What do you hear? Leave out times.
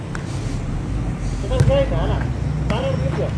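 A volleyball being struck by players' hands and forearms in a rally.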